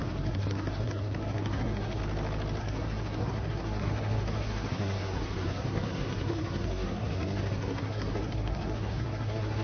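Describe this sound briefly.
The Lancair 360's four-cylinder Lycoming piston engine running steadily with its propeller turning, on the first run of the new build.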